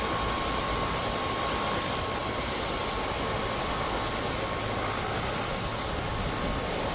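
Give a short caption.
Turbine helicopter landing close by, its main rotor beating in a steady, fast rhythm.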